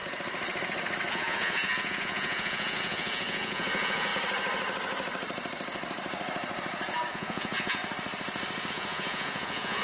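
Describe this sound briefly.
Small engines of motorized rail speeders (track motor cars) running as several pass one after another along the track, a steady mechanical chatter with a few sharp clicks.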